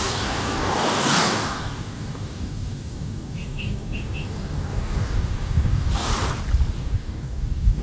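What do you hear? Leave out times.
Small waves washing up on a sandy beach.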